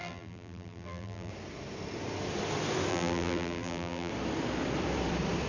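Motor vehicle engine rumble, like passing road traffic, getting louder about two and a half seconds in and holding steady.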